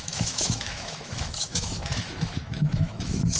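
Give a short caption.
Irregular knocks and scuffs from an airsoft gun and its gear being handled and shifted, picked up by a camera mounted on the gun.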